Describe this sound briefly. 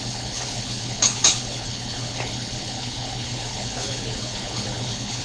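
Chicken sizzling on a hot teppanyaki griddle while metal cooking utensils scrape, chop and tap against the steel plate in sharp, irregular clacks, over a steady low hum.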